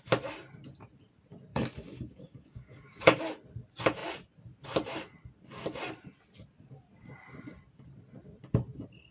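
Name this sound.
knife chopping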